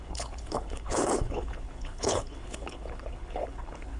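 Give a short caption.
Close-up eating sounds of a person chewing soft white meat: wet smacks and clicks of lips and mouth, picked up close by a clip-on microphone.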